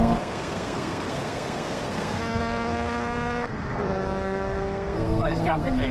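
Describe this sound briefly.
Tuned cars accelerating at full throttle in a rolling drag race.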